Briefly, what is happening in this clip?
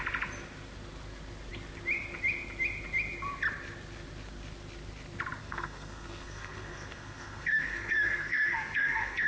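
Birds calling in a series of short phrases, each a quick run of repeated notes or a brief trill.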